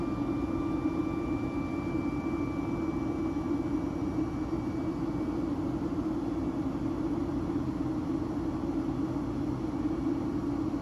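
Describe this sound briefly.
Rolls-Royce RB211-535E4B turbofan of a Boeing 757-200 heard from inside the cabin at a window seat in flight: a loud, steady drone with a strong low hum, and faint high tones that drift slowly in pitch.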